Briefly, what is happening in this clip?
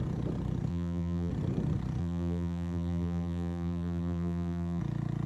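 Motorcycle engine running steadily at low road speed with a loud exhaust, the sign of a worn muffler that needs replacing.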